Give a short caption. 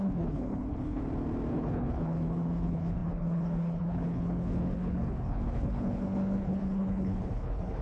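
Honda K-series four-cylinder engine in a K-swapped Toyota MR2 pulling the car along, heard from inside the cabin.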